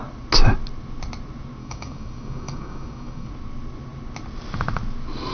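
A man's voice ends a word at the start, then a single sharp mouse click about half a second in and a few faint clicks near the end, with near silence between.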